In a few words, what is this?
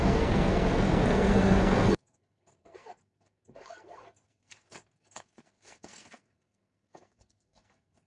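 train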